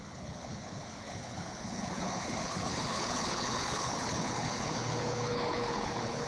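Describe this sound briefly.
Class 170 Turbostar diesel multiple unit running through the station without stopping.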